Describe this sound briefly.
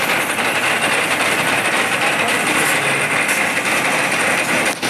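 Face-milling cutter on a plano milling machine cutting a metal press brake holder profile: a loud, steady cutting noise with a strong high edge, broken by scattered sharp ticks.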